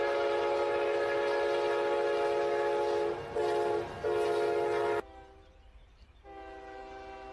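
Diesel locomotive horn sounding a loud chord of several notes: one long blast, then a short one and another long one, cut off about five seconds in. After that a fainter train horn sounds for about a second and a half, and another begins near the end.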